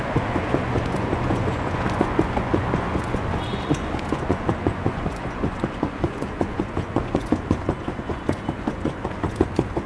World Games Blvd. - Hand luggage
Hand luggage, Street at night, Sony ECM-MS907, Sony Hi-MD MZ-RH1